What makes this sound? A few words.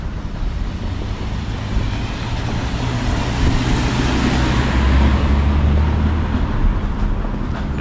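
vehicle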